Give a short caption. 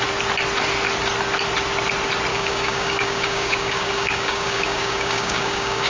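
Eating sounds: chewing of crisp stir-fried bean sprouts and cabbage, with many small irregular clicks of wooden chopsticks against a ceramic rice bowl. A steady faint hum runs underneath.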